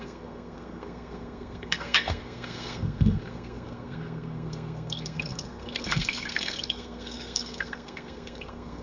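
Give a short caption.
Lemon juice dripping from a hand-held lemon squeezer into a frying pan, with scattered small clicks and taps from the squeezer and a faint steady hum underneath.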